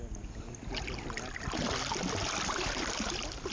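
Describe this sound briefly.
A hooked walleye thrashing and splashing at the water's surface as it is reeled in close.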